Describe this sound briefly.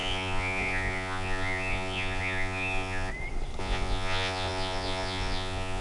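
Wild turkey gobbling: three rapid rattling gobble sequences.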